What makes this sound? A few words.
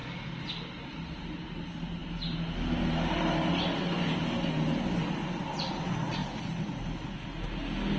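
ambient noise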